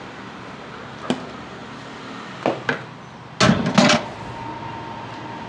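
Sharp metal knocks and clanks of a utensil striking a stainless steel pot, a few single knocks and then a loud ringing cluster of clanks about three and a half seconds in.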